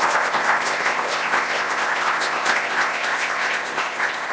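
Audience applauding, beginning to die down near the end.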